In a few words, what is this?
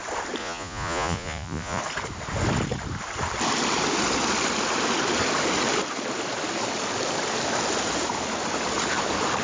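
waterfall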